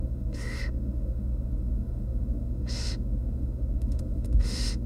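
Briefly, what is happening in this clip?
Barn owl nestlings' begging hisses.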